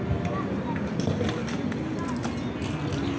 Soundscapes > Urban
Calisthenics park ambience in Almassora
Background sounds from a playground in Almazora Castellón, where we can hear the sounds of children playing and cars passing on the roads. Recorded on October 17, 2025.